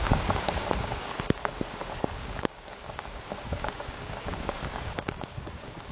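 Heavy cloudburst rain pouring onto the sea surface and the boat, with many sharp ticks of drops striking close to the microphone. It eases slightly about two and a half seconds in.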